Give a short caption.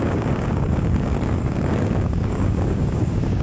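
Wind noise buffeting the microphone over a BMW F 850 GS motorcycle's parallel-twin engine, held steady while riding at speed.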